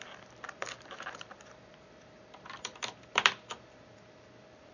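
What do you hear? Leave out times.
Plastic keycaps being pressed down onto the Cherry MX switches of a CM Storm Quickfire TK mechanical keyboard: sharp, irregular clicks in small clusters.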